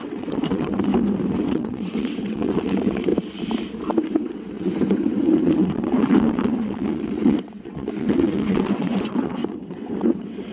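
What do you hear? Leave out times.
Mountain bike riding down a rough dirt singletrack, heard through a handlebar-mounted camera: a continuous rumble from the tyres and frame, with frequent rattles and knocks as the bike crosses roots and rocks.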